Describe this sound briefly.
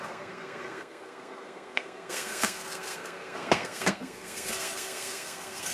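Steady mechanical hum with a few thin whining tones, under the stirring of food in a pot.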